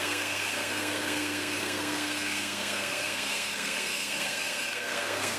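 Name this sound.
power tool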